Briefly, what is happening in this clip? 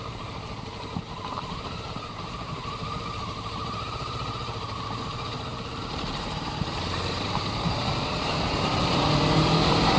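Motorcycle engine running during a ride, heard from a camera on the rider's chest.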